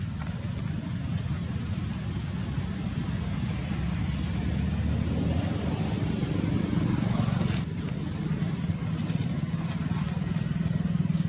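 Road traffic with motorbikes passing: a low steady engine rumble that swells and then drops off sharply about seven seconds in.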